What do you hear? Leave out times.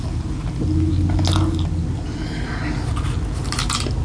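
A person biting and chewing crunchy food close to the microphone.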